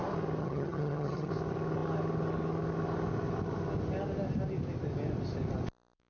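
A vehicle engine running steadily with a low droning tone. The sound cuts off abruptly just before the end as the recording breaks.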